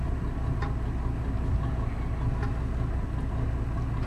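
Steady low rumble of an idling engine, with a few faint clicks.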